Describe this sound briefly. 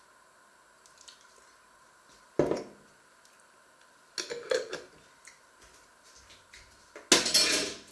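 Kitchen utensils knocking on a wooden counter.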